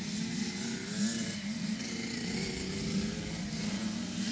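Several small motocross bikes running together at the starting gate, their engines revved and held at a fast idle, with pitches wavering up and down, while they wait for the start.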